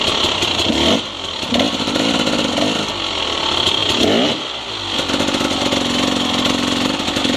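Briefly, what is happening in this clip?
Enduro motorcycle engine revving up and down over and over as the bike rides a rough woodland trail.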